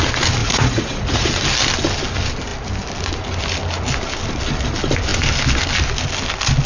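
Loud scraping and crackling of an old, rusty blade cutting through packaging, with irregular sharp clicks; the loudest comes near the end.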